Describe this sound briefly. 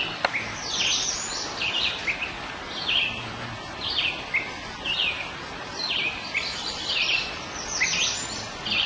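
Songbirds chirping without a break.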